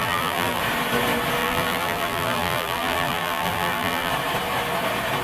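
Large band saw running and cutting lengthwise through an old pine plank, a steady, even sawing noise without a beat.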